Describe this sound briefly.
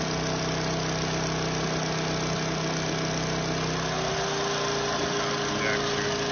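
Wet/dry shop vacuum running with its hose down a pipe, sucking hard, over the steady running of a small petrol engine, likely a generator.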